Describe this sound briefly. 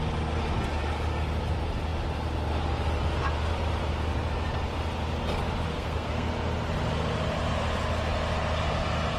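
1982 John Deere 4040's six-cylinder diesel engine running steadily under load, pulling a four-furrow reversible plough through stubble.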